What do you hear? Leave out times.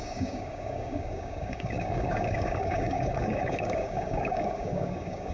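Scuba diver breathing through a regulator, heard underwater.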